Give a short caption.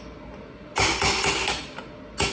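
Hammer tapping on a steel tool held against a chainsaw's clutch, in short runs of light, ringing metal taps with pauses between, to rock loose a piston seized in its cylinder.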